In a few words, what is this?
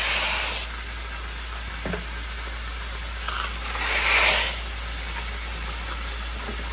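boiling pot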